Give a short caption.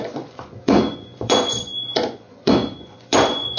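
Hammer tapping a cold chisel against a worn chainsaw clutch to turn it off its thread.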